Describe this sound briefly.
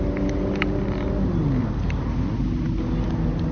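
A motor engine running steadily, its drone gliding slowly in pitch.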